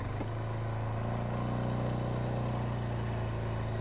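GA200 ATV's 176 cc engine picking up under throttle right at the start, from a pulsing low-speed note to a steady, louder running tone that holds.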